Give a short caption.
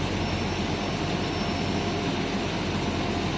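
Diesel multiple-unit trains: a Class 175 running into the platform and standing with its diesel engines running.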